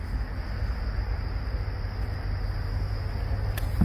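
Steady high-pitched insect drone, like crickets, over a low rumble, with one short knock near the end.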